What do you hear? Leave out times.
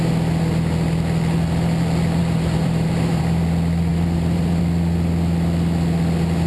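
Piston engine and propeller of a Van's RV kit plane droning steadily at a constant pitch in level flight, heard from inside the closed canopy with a hiss of airflow behind it.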